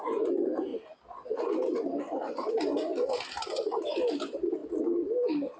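A flock of domestic pigeons cooing together, many overlapping coos with no break. Scattered light pecking clicks and wing flutters come from birds crowding a feed tray.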